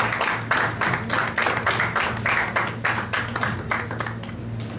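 Audience applauding the introduced speaker, dense clapping that thins and dies away about four seconds in.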